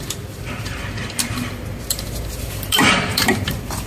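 Ratchet and 14 mm socket being fitted onto a stubborn alternator bolt: a few scattered clicks, with a louder clatter of clicks about three seconds in and another shortly after.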